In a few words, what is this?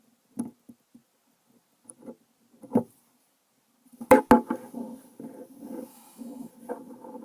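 handling noise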